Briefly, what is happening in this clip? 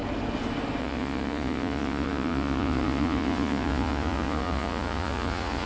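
City bus driving slowly through a bus terminal and turning.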